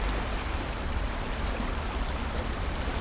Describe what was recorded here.
Under the bridge, streams sound, Traffic Sound